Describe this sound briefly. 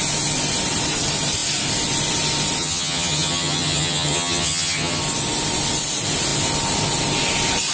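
Loud, steady workshop machinery noise with a strong hiss, a low hum underneath and a faint thin tone that comes and goes.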